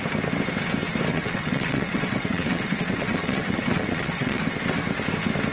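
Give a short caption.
Mitsubishi Lancer Evolution rally cars' turbocharged four-cylinder engines running steadily as they drive on gravel.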